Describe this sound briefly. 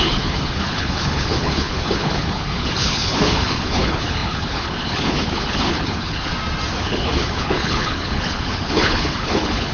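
Passenger coaches rolling along the rails in a station yard: a steady low rumble of wheels on track.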